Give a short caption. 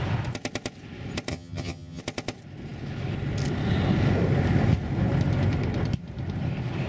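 Tracked BMP-1 infantry fighting vehicle's diesel engine running with a steady low rumble.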